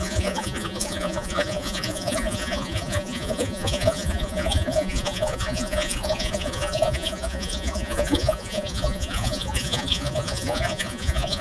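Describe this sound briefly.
Aquarium water running and bubbling steadily, with a dense patter of small drips and splashes.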